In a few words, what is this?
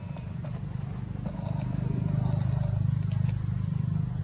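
engine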